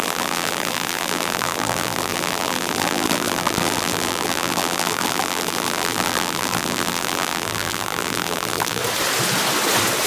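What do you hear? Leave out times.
Water surging back and forth in a narrow rock-walled pool, sloshing and splashing against the rock walls: a seiche set off by the seismic waves of a distant earthquake.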